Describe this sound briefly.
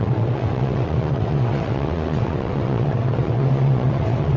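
Spray paint booth's ventilation fans running.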